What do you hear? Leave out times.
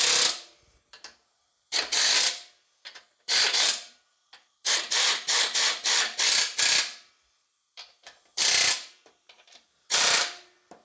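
Pneumatic impact wrench hammering the bolts of a mower deck spindle housing, in seven short bursts of rapid rattling with pauses between.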